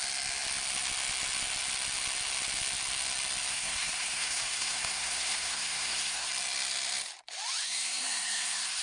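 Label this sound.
hammer drill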